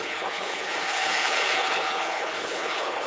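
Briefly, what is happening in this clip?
Several 50 cc two-stroke Easykart kart engines buzzing together as a pack laps the circuit, their pitches slowly rising and falling as the karts accelerate and brake through the corners.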